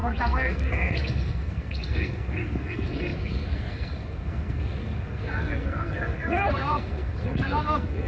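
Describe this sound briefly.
Distant shouts and calls from footballers across the pitch, faint and scattered, over a steady low rumble.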